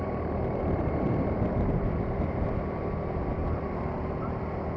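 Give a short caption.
Onboard sound of a Sodi RT8 rental kart's four-stroke engine running at speed, its pitch rising and falling gently with the throttle.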